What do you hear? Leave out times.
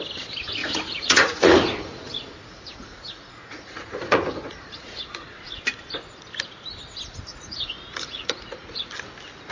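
Small birds chirping and singing, broken by several sharp knocks and clunks.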